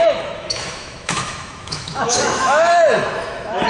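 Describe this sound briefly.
Badminton rally in a sports hall: a string of sharp racket hits on the shuttlecock and footfalls, with short squeaks of court shoes on the wooden floor.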